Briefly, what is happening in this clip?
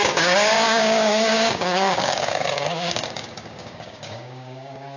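Mini Countryman WRC rally car's 1.6-litre turbocharged four-cylinder engine at full throttle on a gravel stage: the engine note climbs through the revs and drops sharply at each gear change, again and again, with the hiss of tyres on loose gravel.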